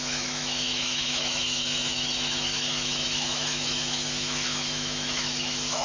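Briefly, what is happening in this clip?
Outdoor wildlife-webcam ambience.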